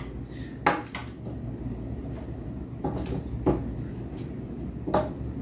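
A few sharp clinks and knocks of hard objects being handled off camera, the loudest about a second in, just past the middle and near the end, over a steady low hum.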